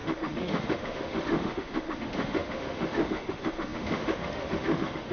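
Steam train running: fast chuffing and hissing with rapid wheel clatter.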